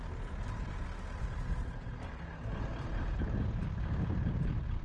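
Vehicle engine running with a low rumble, growing louder and rougher about two and a half seconds in.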